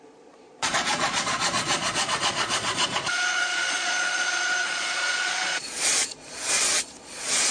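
A saw cutting wood in quick, even strokes, then a handheld power tool running over a board with a steady whine, then short hissing bursts from an aerosol spray-paint can as the board is sprayed black.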